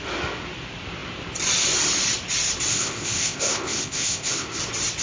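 Aerosol cooking spray hissing from its can into an air fryer basket: one longer spray a little under one and a half seconds in, then a quick run of short spurts, about three a second.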